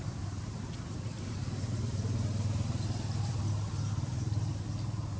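Steady low engine hum of a motor vehicle running, a little louder around the middle.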